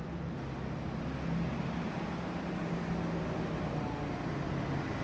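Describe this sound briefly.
City street ambience.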